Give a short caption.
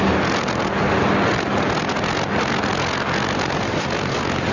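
Motorcycle cruising at highway speed: a steady rush of wind over the microphone with the engine's hum beneath it, holding an even level throughout.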